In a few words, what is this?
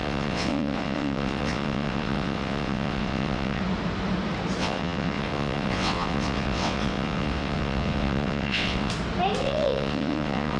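hand tools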